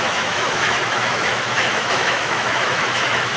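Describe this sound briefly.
Heavy rain pouring down, a steady dense rush.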